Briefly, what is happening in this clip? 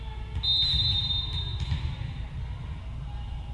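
Volleyball serve in a reverberant gym: a short, steady, high referee's whistle.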